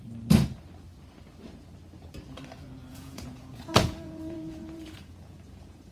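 Knocks of household things being handled and put away in a small room: a dull thump under half a second in, then a sharp knock about three and a half seconds in that leaves a short ringing note for about a second.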